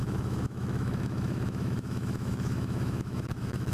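Victory Jackpot's V-twin engine running steadily as the motorcycle cruises along the road.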